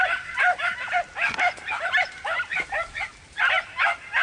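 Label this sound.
dog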